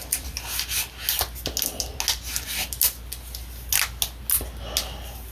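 Pokémon trading cards being flipped through by hand: a quiet, irregular string of sharp card snaps and slides, with a few louder flicks midway.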